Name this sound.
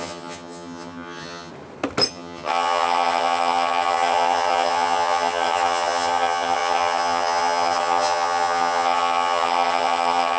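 film projector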